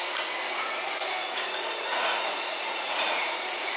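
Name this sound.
spoon on plate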